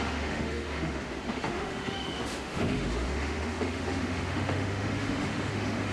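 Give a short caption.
Heavy diesel earthmoving machinery at work: a steady low engine drone under dense clattering and clanking.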